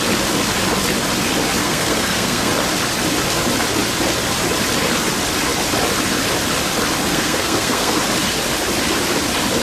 Deep Lock Quarry - Lock 28
Recorded at Deep Lock Quarry, specifically Lock 28, the deepest lock in the Ohio Erie Canal. This part of the canal now rarely fills, but some water does flow in, which you will hear throughout the recording. There is also a historic quarry on the site. Millstones from the historic Shumacher Mill, the predecessor of Quaker Oats, can be found onsite, along with other interesting quarry castoffs and remnants of the quarry itself. Reputed to be haunted, this place is heavily forested and has always struck me as melancholy. It is an important nesting site for songbirds, including the vulnerable cerulean warbler. The Lock is located in Cuyahoga National Park and can be accessed via the Deep Lock Quarry parking lot or via the Ohio Erie Canal Towpath Trail. You can hear the sound of bikers and walkers on the trail.